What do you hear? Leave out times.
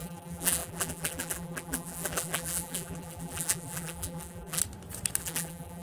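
Candy wrappers crinkling and crackling as they are handled, in an uneven run of small crackles.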